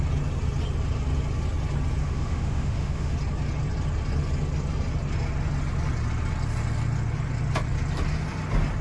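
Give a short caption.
Case 580 Super M backhoe's four-cylinder diesel engine running steadily as the machine drives along, heard from inside the cab. A few light knocks and rattles come through now and then.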